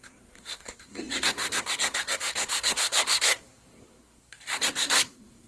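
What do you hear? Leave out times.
Small wooden model-ship parts being hand-sanded on a sanding block.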